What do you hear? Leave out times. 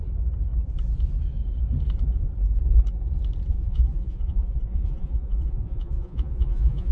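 Car driving along a road: a steady low rumble of road and engine noise, with a few faint ticks.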